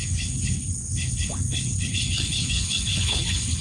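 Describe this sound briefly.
Flooded-forest ambience: a steady high insect drone over a low rumble.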